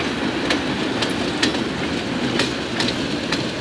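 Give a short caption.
Trona Railway Baldwin AS616 diesel locomotives rolling past close by: a steady engine and rolling rumble with sharp, irregular clicks of wheels over the rail joints.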